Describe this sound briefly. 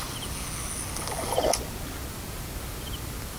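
Steady low wind rumble on the microphone.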